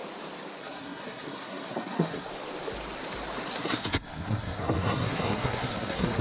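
River water rushing over a shallow rapid around an inflatable boat, with a few sharp knocks about two and four seconds in. The water grows louder and rumbles lower from about four and a half seconds in.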